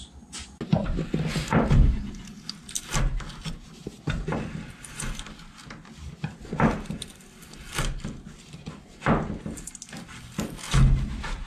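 Whittling knife cutting into a wooden blank in short, sharp, irregular strokes, roughly one a second, some with a low thump, the strongest near the end.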